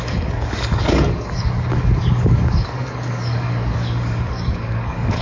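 A 2008 Honda Odyssey minivan door shutting with one heavy thump a little under a second in, over a steady low hum.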